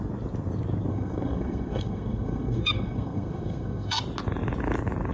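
Cat purring steadily, with two short high-pitched kitten mews about two and a half and three and a half seconds in; the second is the loudest and falls in pitch.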